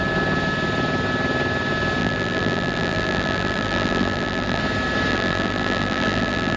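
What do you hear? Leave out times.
Helicopter in flight heard from inside the cabin: a steady rotor and engine noise with several steady high tones held over it.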